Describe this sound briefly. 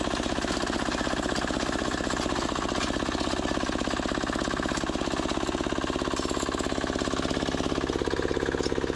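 Diesel walk-behind tractor's single-cylinder engine running with a rapid, even beat.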